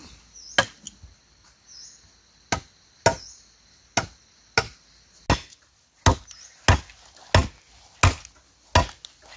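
Machete chopping into a bamboo pole: one chop about half a second in, then a steady run of chops about every two-thirds of a second, getting louder past the halfway mark.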